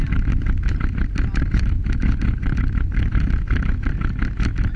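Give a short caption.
Side-by-side UTV driving on a dirt track, its engine running with a dense rattle from the open cab, heard from inside the cab.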